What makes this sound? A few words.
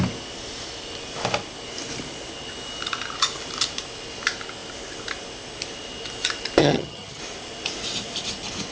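razor blade scraping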